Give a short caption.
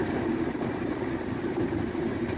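Passenger train coaches running on the rails, heard through an open window: steady wheel and running noise mixed with wind.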